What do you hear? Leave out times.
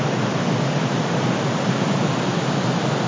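Steady white-noise track: an even, unchanging hiss with most of its weight in the low and middle range.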